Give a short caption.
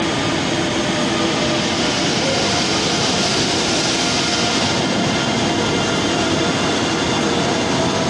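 Bombardier TRAXX electric locomotive running under the station roof as it pulls away, a steady hum of its fans and traction equipment with several held whining tones, growing slightly louder.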